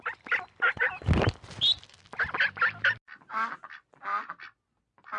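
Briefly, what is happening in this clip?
Ducks quacking.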